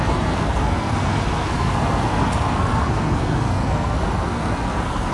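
Steady road traffic noise from a busy city street, a continuous rush of passing cars.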